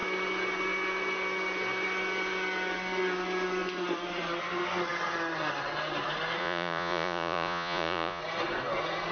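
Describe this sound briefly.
Electric countertop blender running steadily, liquidizing chopped vegetables and water into a marinade.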